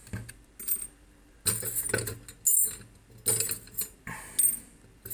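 Small metal weights clinking and tapping against the copper pan of an old pan balance as they are set and shifted by hand: a string of light clicks and clinks, some in quick clusters, as a 32-gram charge is being weighed out.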